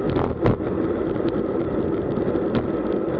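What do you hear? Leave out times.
Steady rush of wind over the microphone, with road-bike tyres humming on tarmac, while riding in a group at about 40 km/h. A few brief sharp knocks or clicks cut through.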